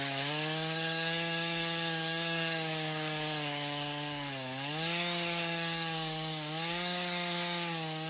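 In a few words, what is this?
chainsaw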